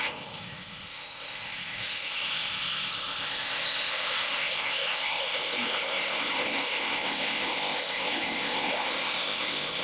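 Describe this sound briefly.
Angle grinder with a cutoff disc cutting aluminum angle stock, fed in lightly.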